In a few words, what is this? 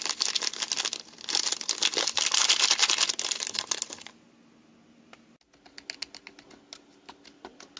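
spoon stirring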